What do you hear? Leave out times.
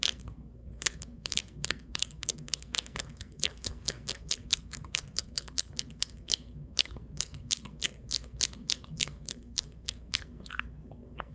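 Close-miked ASMR mouth sounds.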